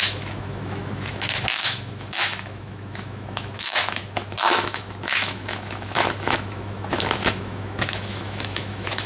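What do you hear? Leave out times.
Clear plastic shrink-wrap crinkling and crackling as it is peeled off a Blu-ray box by hand, in irregular clusters of crackles with short pauses between. A steady low hum runs underneath.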